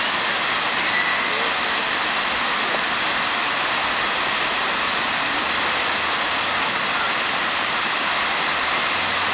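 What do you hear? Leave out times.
Fountain jets spraying and splashing back into their pool: a steady, even rush of falling water.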